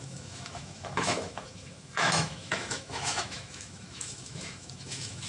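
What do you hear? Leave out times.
Kitchen knife chopping spring onions on a wooden cutting board: irregular knocks of the blade on the board.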